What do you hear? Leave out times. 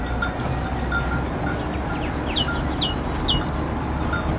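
Several wild birds chirping and singing.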